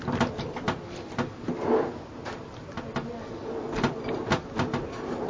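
Hands kneading and pressing raw beef steaks in a wet marinade on a china plate, giving a run of irregular squishes and sharp clicks.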